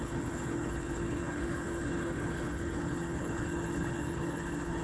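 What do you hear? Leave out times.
Helicopter turbine engines and rotor heard from inside the cockpit: a steady whine and drone.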